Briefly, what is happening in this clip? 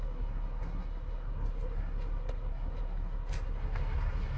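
A Peterbilt 379's Caterpillar diesel engine runs steadily, a loud low drone heard from inside the cab.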